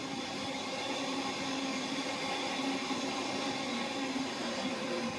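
Queensland Rail electric multiple-unit train moving out past the platform: a steady electric hum with several held tones over the running noise of the wheels on the rails.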